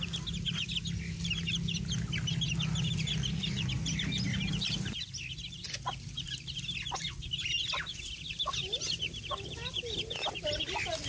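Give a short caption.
A flock of village chickens foraging.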